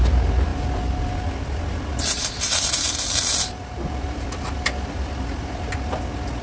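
A welder's arc hisses and crackles in one burst of about a second and a half, starting about two seconds in, over a steady low hum. A couple of light taps follow.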